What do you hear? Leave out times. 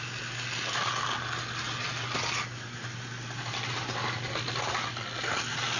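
Battery-powered Magic Tracks toy car running on snap-together plastic track, its wheels clattering and clicking over the track joints. The clatter swells and fades as the car goes round the loop and passes under the 3D-printed coin blocks, which knock the coins up.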